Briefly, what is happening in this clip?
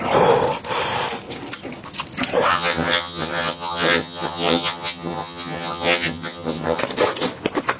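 Close-up eating mouth sounds.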